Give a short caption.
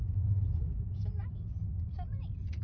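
Steady low rumble of a car on the move, heard from inside the cabin, with voices talking over it now and then.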